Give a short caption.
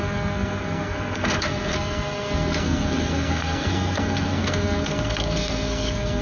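HP LaserJet MFP M28 laser multifunction printer running a copy: its scanner carriage motor whines steadily as the scan bar travels under the glass.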